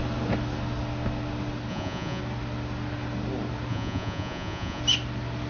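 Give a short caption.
A steady low mechanical hum runs throughout.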